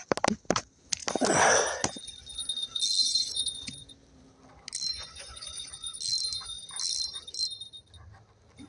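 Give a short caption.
A spinning reel gives short, high buzzing bursts again and again while a hooked fish is played on a loosened drag.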